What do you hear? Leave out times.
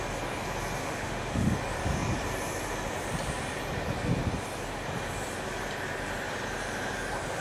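Midland 4F 0-6-0 steam locomotive running slowly at low speed: a steady hiss with a few scattered low thuds.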